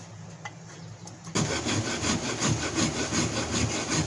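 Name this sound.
woodcarving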